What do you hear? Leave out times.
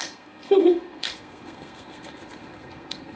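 A few small sticky clicks and smacks from a blue cleaning-gel slime being squeezed in the hands, spaced out over long stretches of quiet room tone.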